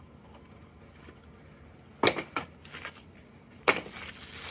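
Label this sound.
plastic wrap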